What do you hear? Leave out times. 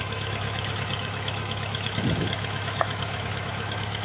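A fishing boat's engine running steadily underway, a constant low drone with the rush of water along the hull.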